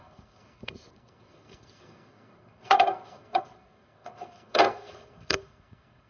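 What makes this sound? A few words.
plastic basket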